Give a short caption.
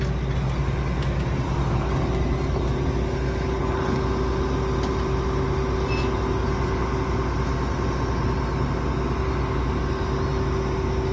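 A John Deere S660 combine's diesel engine running steadily, with a constant whine over the low rumble.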